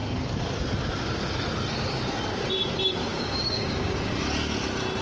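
Busy city road traffic: a steady din of car and auto-rickshaw engines and tyres passing close by, with a few brief high-pitched tones about halfway through.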